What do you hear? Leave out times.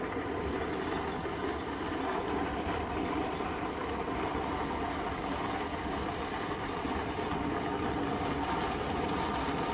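Heavy Volvo truck hauling a large dump trailer on a dirt haul road, a steady mix of engine and running-gear noise.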